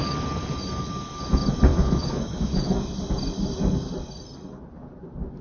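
Rolling thunder: a low rumble that swells several times, strongest about one and a half seconds in, then dies away over the last couple of seconds.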